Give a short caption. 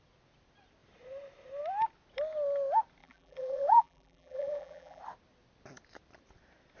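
Hand whistle blown through cupped hands.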